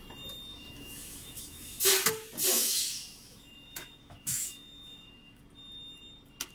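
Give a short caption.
Truck engine idling steadily.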